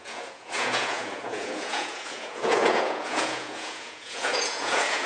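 Sledgehammer striking and prying at the metal frame of a smashed CRT television, a run of clanks with scraping and crunching of metal and plastic debris in between.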